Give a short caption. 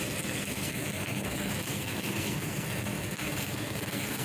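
Appe batter sizzling softly in the oiled cavities of an appe pan while the balls are turned over with a spoon, with a few light clicks of metal on the pan.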